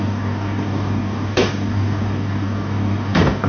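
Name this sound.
spoon on pan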